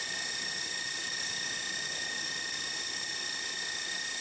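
Butane kitchen torch hissing steadily against a glass mixing bowl while a stand mixer runs with a high steady whine, its beater churning buttercream. The bowl is being warmed because the buttercream curdled from the cold and needs heat to come together smooth.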